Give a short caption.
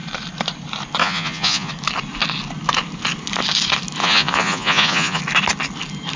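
Metal spoon stirring and scraping thick food in a metal camping pot: a rapid, uneven run of clicks and scrapes, with a plastic food packet crinkling. A steady low hum, which fits the canister gas stove burning under the pot, runs underneath.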